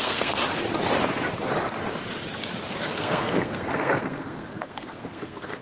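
Skis scraping and swishing over hard-packed snow, the hiss swelling and fading in waves about once a second, with one sharp click a little before the five-second mark.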